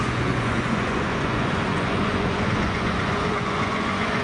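Steady road traffic noise, tyres and engines, as a Scania R730 V8 truck and cars approach on the road.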